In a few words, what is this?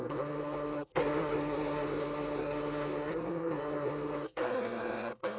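keyboard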